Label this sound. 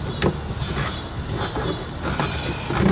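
ground clamp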